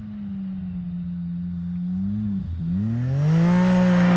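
Can-Am Maverick X3's turbocharged three-cylinder engine running at high, steady revs, dipping briefly about two and a half seconds in, then climbing again louder. A hiss of spray joins it near the end as the machine skims across open water.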